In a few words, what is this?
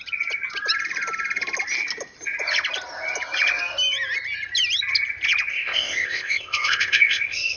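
birds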